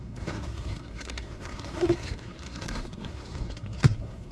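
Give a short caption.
Plastic bags crinkling and rustling as food is unpacked and handled, with scattered knocks.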